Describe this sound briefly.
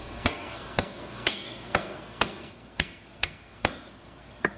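A series of sharp knocks over a steady low hum.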